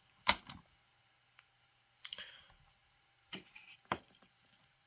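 A few separate sharp clicks and clinks of small metal hardware being handled: battery cable ring lugs, washers and a nut on an electrical-box terminal stud. The loudest click comes about half a second in.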